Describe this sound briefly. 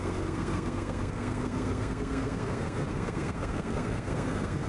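A 1997 BMW R1100RT's air- and oil-cooled boxer twin running at a steady cruise, its note drifting slightly in pitch under dense wind and road noise.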